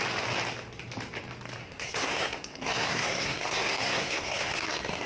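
Clear plastic packaging crinkling and rustling in irregular bursts as a kurti is pulled out of its polybag, louder in the second half.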